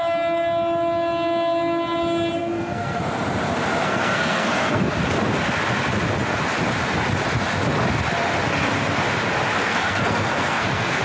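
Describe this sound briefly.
An Indian Railways express train of red LHB coaches.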